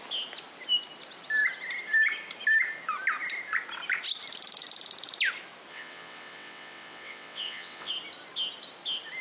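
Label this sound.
thrush nightingale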